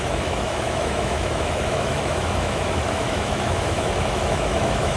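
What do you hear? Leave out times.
Steady outdoor background noise.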